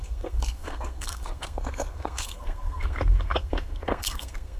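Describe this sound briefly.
Close-miked eating of a crusty, cheese-topped bread pastry: tearing, biting and chewing, with many small crisp crackles and crunches.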